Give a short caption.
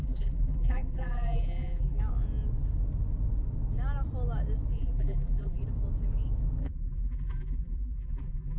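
Steady low rumble of road and engine noise inside a Ford Transit camper van's cab while it drives along a paved road.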